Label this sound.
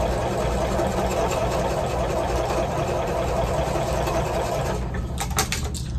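sewing machine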